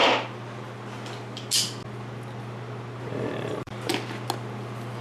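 Tools and parts being handled on a wooden workbench: two short, loud scraping noises, then a few light clicks about three and a half seconds in, over a steady low hum.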